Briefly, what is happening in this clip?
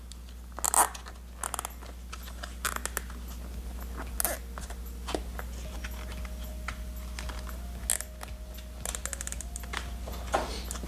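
Hands fitting a rubber control-arm boot and a nylon cable tie: scattered sharp clicks, scrapes and rustles of the tie and rubber being handled, with a steady low hum underneath.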